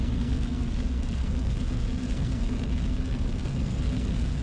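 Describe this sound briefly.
Steady cabin noise of a car driving on a wet road in heavy rain: a low engine and road rumble with tyre hiss and rain on the windshield.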